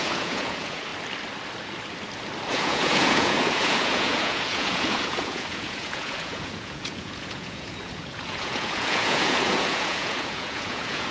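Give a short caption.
Sea surf on the beach: a continuous wash of waves.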